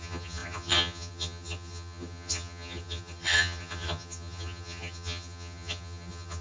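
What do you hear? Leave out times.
Metal spoon stirring thick rabbit stew in a slow-cooker crock: soft wet squelching, with scattered clicks and three sharp clinks of the spoon against the crock.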